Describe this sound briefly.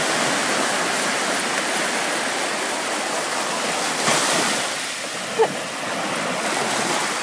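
Small waves breaking and washing up the sand, a steady surf hiss.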